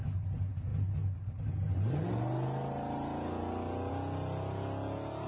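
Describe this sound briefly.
Twin-turbo billet Ford Coyote V8 drag engine idling with a low, choppy note.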